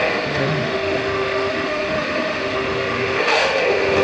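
Steady mechanical drone with several held tones under a noisy hiss, and a brief rush of noise about three and a half seconds in.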